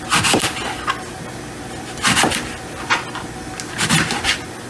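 Chef's knife slicing an eggplant into rounds on a thin plastic cutting mat: several short cutting strokes, roughly one a second, each ending on the board.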